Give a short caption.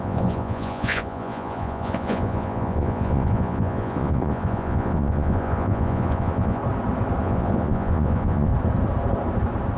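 Wind buffeting the camcorder microphone: a loud, uneven rumble that rises and falls with the gusts, with scattered knocks.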